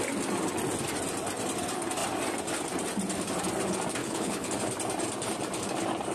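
Tractor-driven Shaktiman-Grimme potato grader running: a steady engine drone under the continuous clatter of the machine's conveyors with potatoes tumbling through it.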